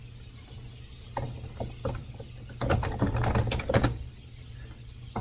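Computer keyboard typing: a short run of keystroke clicks that comes thickest about two and a half to three and a half seconds in, followed by a couple of single clicks.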